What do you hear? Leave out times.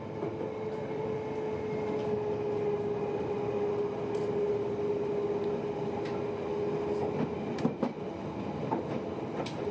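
London Underground train running, heard from inside the carriage. A steady whine sits over the running noise, and the wheels click over rail joints and points.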